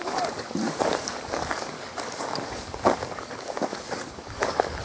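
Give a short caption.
Footsteps of a person walking at a steady pace on dry ground and grass, evenly spaced crunching steps.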